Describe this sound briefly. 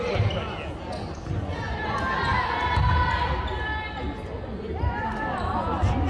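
Basketball bouncing on a hardwood gym floor, repeated dribbles under steady spectator chatter.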